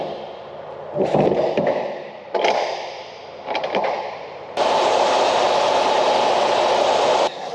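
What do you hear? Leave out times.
Metal semi-trailer swing doors being handled and shut, with knocks, scrapes and thuds.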